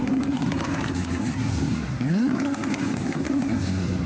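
A car engine revving. It is held at high revs, drops off and snaps quickly back up about two seconds in, then eases down near the end.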